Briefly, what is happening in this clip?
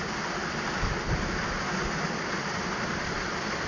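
Steady roar of a stepped mountain waterfall, the water pouring down a rock face into its plunge pool.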